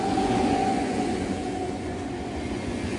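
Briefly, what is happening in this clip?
WAP-7 electric locomotive hauling LHB coaches approaches and passes at speed, sounding its horn in one long continuous note that dips in pitch as it ends.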